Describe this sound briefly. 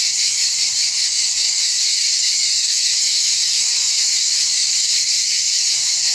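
A chorus of cicadas singing: a steady, high-pitched, buzzing drone.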